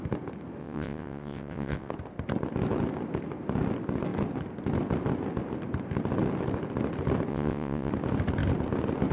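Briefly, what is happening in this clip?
Fireworks display.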